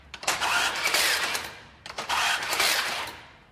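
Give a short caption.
RT-280 battery-powered rebar tying machine tying rebar intersections one after another.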